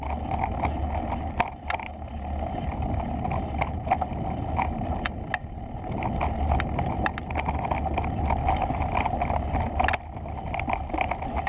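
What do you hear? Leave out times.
Steady rushing noise from a camera moving fast over a bumpy dirt trail, with frequent knocks and rattles from the jolting ride.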